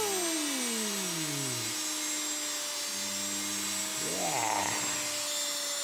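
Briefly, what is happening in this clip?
Washing machine universal motor running unloaded at high speed off a light dimmer, a loud steady whirring whine.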